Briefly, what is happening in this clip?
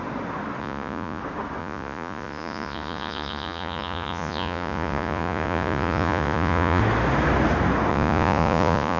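Distant GWR Collett 0-6-0 steam locomotive approaching down the line, heard as a steady rumbling rush that swells and fades with no distinct exhaust beats.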